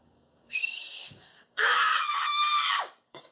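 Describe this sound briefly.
A whistle blown in two blasts.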